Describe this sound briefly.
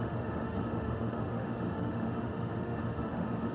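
A steady mechanical hum and hiss with a few faint held whining tones, unchanging throughout.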